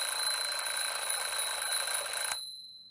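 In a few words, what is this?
alarm clock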